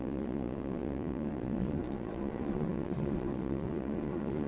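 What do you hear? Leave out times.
Steady car engine and road noise heard from inside the cabin of a car cruising along a paved road.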